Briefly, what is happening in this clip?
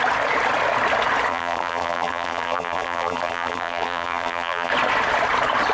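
A stream flowing steadily, a continuous rush and trickle of running water.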